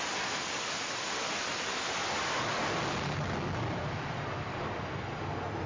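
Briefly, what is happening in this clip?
F/A-18 jet engines running at high power on a carrier flight deck, a loud steady roar.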